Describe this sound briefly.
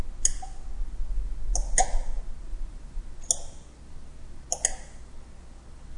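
Computer mouse button clicking.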